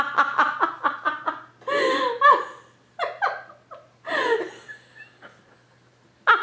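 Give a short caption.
People laughing hard.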